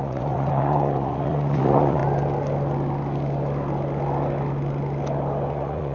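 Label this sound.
aircraft engine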